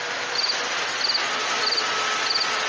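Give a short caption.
Steady rain.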